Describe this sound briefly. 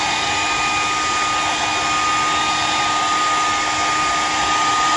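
Conair 1875 handheld hair dryer blowing steadily, a rush of air with a steady whine from its motor.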